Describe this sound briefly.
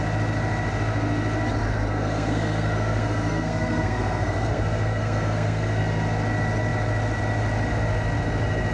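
The diesel engine of a Massey Ferguson MF50E backhoe running steadily as the machine works the driveway, with a steady high whine alongside the engine note.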